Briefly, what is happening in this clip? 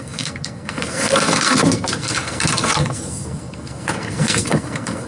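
Pleated folding screen being pulled across on its track, with a rustling slide and a string of irregular clicks and knocks.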